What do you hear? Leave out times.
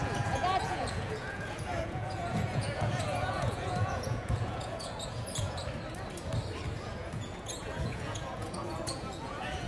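Basketball game sounds in a gym: players' and spectators' voices, a ball bouncing on the hardwood, and shoes on the court.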